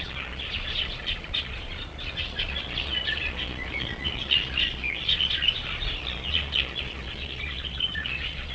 Birds singing, sound of the waves, In the park, In the woods
Zoom H2n MS +XY
Penghu County, Husi Township, 澎20鄉道, 21 October 2014